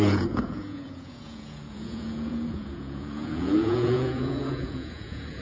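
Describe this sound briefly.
Supercar engines revving hard in city traffic, the pitch rising and falling several times.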